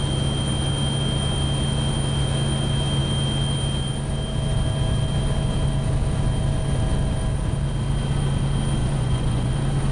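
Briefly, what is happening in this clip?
Steady drone of an aircraft's engines heard from aboard, a deep hum with a few constant whining tones above it.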